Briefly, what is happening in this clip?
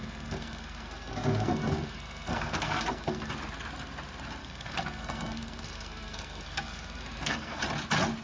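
JCB tracked excavator's diesel engine running steadily, with repeated louder spells of working noise and sharp knocks and scraping as the bucket digs into earth and rubble.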